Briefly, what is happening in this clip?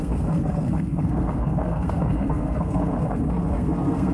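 Steady loud engine and cabin noise of an airliner, heard from inside the cabin as it rolls along the runway, with a deep rumble and a faint steady hum.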